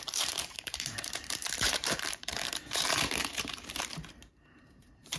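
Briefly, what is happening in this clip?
Foil wrapper of an O-Pee-Chee Platinum hockey card pack being torn open and crinkled by hand.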